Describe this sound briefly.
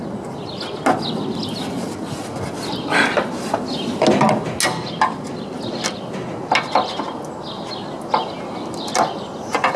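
Scattered clicks and knocks.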